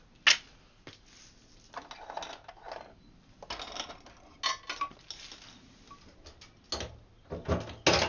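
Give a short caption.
Metal latches on an electric kiln's door being unfastened.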